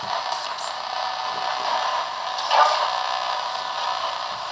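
Ghost box: a modified AM radio sweeping through the stations, heard through a small portable speaker as choppy hiss and crackle with a few louder blips, thin and without bass.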